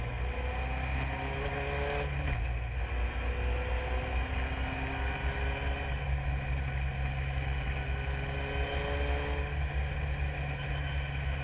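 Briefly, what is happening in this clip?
Renault engine of a single-seater formula racing car, heard onboard, revving up hard and dropping in pitch at each upshift, several times over.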